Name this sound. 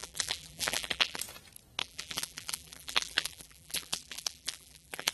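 wind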